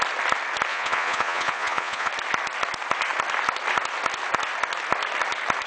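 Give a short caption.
Theatre audience applauding: dense, steady clapping from a full house.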